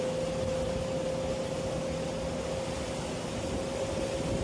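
Motorboat engine running steadily while towing a water skier, with one steady tone in its note that rises slightly at the start, over wind and water noise.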